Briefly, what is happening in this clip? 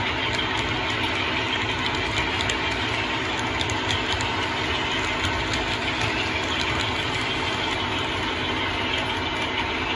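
DCC sound decoder in an OO gauge model of a Class 33 diesel locomotive, playing its Sulzer engine running steadily as the loco pulls its train away from a station stop, heard through the model's small onboard speaker.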